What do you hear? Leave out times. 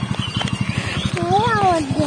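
An idling engine pulsing rapidly and steadily.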